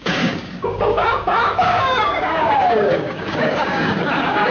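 Studio audience laughing, breaking out just after the start and carrying on in one long wave.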